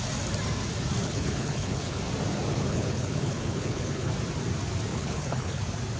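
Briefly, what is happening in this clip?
Steady wind rumbling on the microphone.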